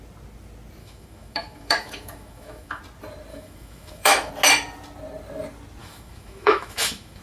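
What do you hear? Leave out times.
Scattered metallic clinks and knocks of steel parts being handled on a hydraulic shop press while fitting a universal joint into a driveshaft yoke.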